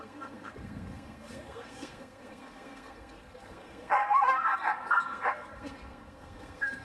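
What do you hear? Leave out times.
Sled dogs in harness yipping and whining.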